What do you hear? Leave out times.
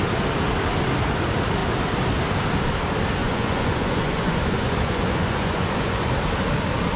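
Steady rushing roar of a waterfall.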